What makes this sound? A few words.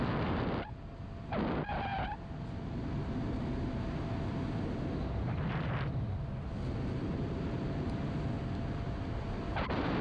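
wind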